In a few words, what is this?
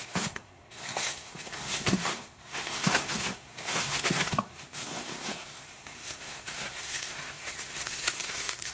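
bubble wrap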